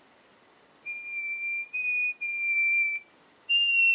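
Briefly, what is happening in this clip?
A person whistling with the lips: four high, steady notes.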